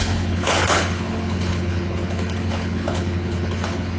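Two sharp knocks in quick succession, less than a second in, as a cloisonné enamel vase with a metal base is set down on a table, over a steady low hum.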